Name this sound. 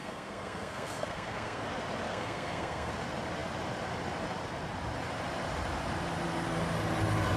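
truck engine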